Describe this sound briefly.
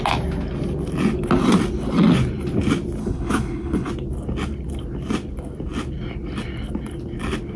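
A person chewing a mouthful of crunchy Magic Spoon cookies-and-cream cereal, the cookie and cream pieces eaten together.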